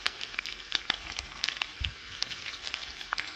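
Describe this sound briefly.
Shallots, garlic and curry leaves sizzling and crackling in hot oil in a pan, with fine pops throughout and an occasional soft knock.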